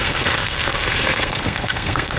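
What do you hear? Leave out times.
Twigs crackling and popping in a small wood-burning camp stove, with scattered sharp clicks. Hot water is poured into an enamel mug, and a spoon stirs it with light clinks.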